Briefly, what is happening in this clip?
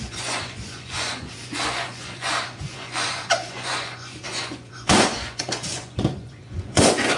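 Latex balloons being blown up by mouth in short breathy puffs, with three sharp bangs of balloons popping.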